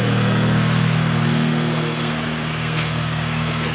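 Steady low mechanical hum made of several held tones, which shift slightly about a second in.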